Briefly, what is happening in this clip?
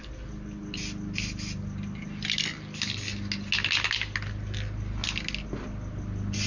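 An aerosol spray-paint can being shaken.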